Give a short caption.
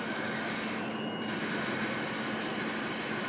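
Steady, heavy mechanical noise of metal machinery running.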